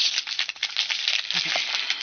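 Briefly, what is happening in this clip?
Packaging crinkling and tearing continuously as it is handled and pulled open.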